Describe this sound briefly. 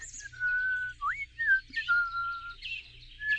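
Birds chirping and whistling.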